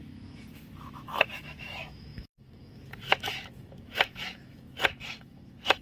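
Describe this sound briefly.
Short sharp scrapes and clicks.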